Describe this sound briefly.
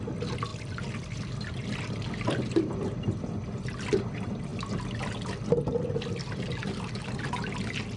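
Tap water running into a stainless steel bowl of chestnuts while hands rub and stir them to wash them, the water splashing steadily, with scattered clicks and knocks of the nuts being handled.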